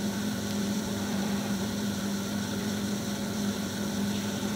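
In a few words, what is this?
electrical hum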